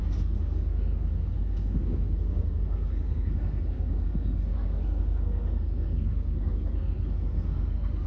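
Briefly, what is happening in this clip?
Steady low rumble of the ferry's diesel engines heard from the deck while under way.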